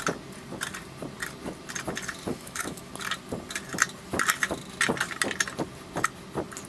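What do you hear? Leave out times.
Metal kitchen tongs clicking and clinking against an air fryer's wire grill rack and basket as cooked chicken pieces are picked up, many light metallic clicks at an uneven pace.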